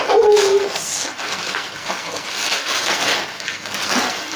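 Plastic wrapping rustling and crinkling as serving trays are unwrapped and handled, with a sharp clack at the start and a short falling tone just after it.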